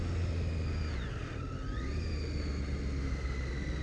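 2014 Triumph Street Triple R's 675 cc inline-three engine running under way, with wind rush. The revs dip about a second in and then climb again.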